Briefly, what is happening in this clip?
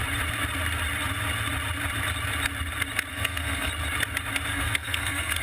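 Vintage supermodified race car's engine running at low speed through the pits, heard up close from the cockpit.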